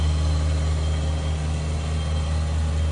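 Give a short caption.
Diesel engine of a Genie S-40 telescopic boom lift running steadily as the machine drives.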